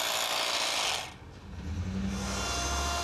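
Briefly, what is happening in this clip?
Cordless jigsaw cutting a circle out of 3/4-inch board, running steadily.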